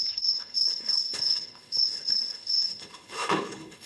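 A cricket chirping in even pulses, about three a second, falling silent a little before the end. A few faint knocks and a brief rustle of handling come near the end.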